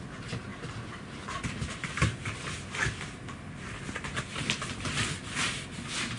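Pembroke Welsh corgi with degenerative myelopathy scrabbling across a floor mat: claws and paws scratching in quick, uneven scuffs as the weak hind legs drag behind.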